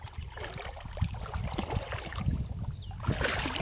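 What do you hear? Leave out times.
River water splashing and sloshing in irregular strokes.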